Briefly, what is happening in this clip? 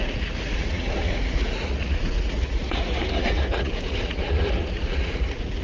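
Mountain bike rolling over a loose gravel dirt track: tyres crackling on the stones, with wind rumbling on the microphone and a few sharp clicks of stones or the bike rattling.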